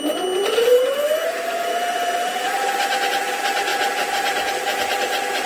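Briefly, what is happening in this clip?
Sieg SX2.7 mini milling machine's brushless spindle motor starting up.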